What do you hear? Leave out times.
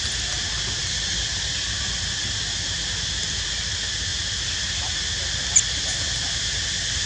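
Outdoor ambience with a steady high insect drone.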